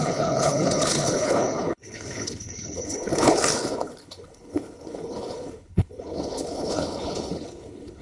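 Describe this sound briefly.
Axial SCX10 Trail Honcho 1/10-scale RC crawler's electric drivetrain whining thinly and high as it drives over dry leaves and twigs, its tyres crackling and snapping sticks.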